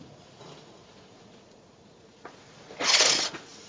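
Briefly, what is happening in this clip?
Lumber being handled and fitted: a few light wooden knocks close together.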